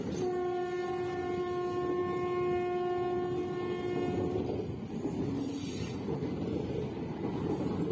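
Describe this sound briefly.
An Indian Railways WAP-4 electric locomotive and its passenger coaches passing at speed: a steady rush of wheels on the rails.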